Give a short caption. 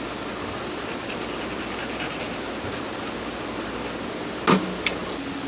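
Hand work on small plastic-sheet model parts.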